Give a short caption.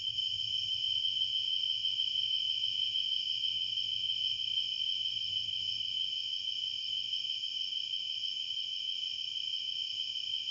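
Steady insect chorus.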